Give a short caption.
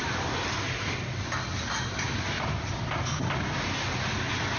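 Steady hiss and low hum of workshop machinery, with scattered light clicks.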